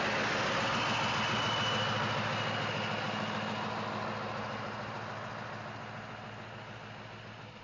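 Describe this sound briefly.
Heavy diesel trucks driving past at low speed, one after another.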